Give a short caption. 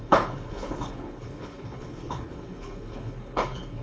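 A few scattered short knocks and clicks over a low steady hum.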